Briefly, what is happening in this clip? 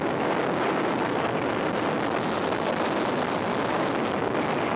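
Steady wind rush over a sunglasses-camera microphone on a mountain bike descending at speed, mixed with tyre noise on rough, cracked asphalt.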